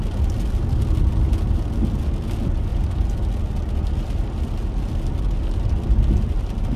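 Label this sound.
car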